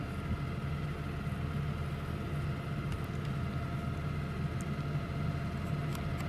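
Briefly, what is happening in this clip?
Heavy farm machinery at work chopping sorghum: the MAN V8 diesel of a Claas Jaguar 970 forage harvester runs steadily, alongside a tractor pulling a forage trailer.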